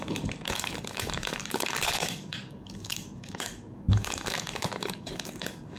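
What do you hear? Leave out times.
Blind-box cardboard packaging handled and opened, with a couple of sharp snaps.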